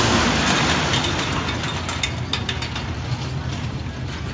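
Steel roller coaster train running along its track: a rushing rumble, loudest in the first second and then fading, with a clatter of rattling clicks about two to three seconds in.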